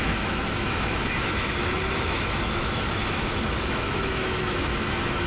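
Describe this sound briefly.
Steady airflow rushing over the fiberglass canopy of a Jantar Std. 2 sailplane in gliding flight, with the variometer's audio tone sliding up and down in pitch as the glider's vertical speed changes.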